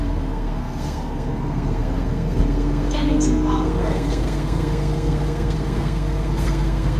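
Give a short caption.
Inside a Volvo B5LH hybrid double-decker bus on the move: a steady low drone from the drive and road, with a whine that glides up and down in pitch several times, and occasional rattles and clicks from the interior.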